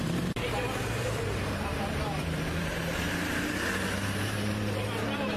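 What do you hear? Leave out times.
Road traffic close by: the engines of a truck, motorcycles and cars running and passing, with a steady low engine hum. Voices sound underneath.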